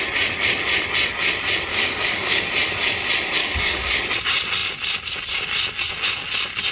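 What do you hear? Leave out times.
Handheld steam cleaner on maximum steam, hissing steadily as the nozzle and a stiff wire brush are worked into dried paint caked in car carpet.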